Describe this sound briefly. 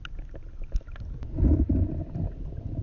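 Underwater ambience picked up by an action camera in its waterproof housing during a reef freedive.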